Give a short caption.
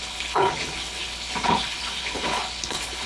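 Ribs frying in a pan with a steady low sizzle, broken by a few sharp knocks of kitchenware being handled.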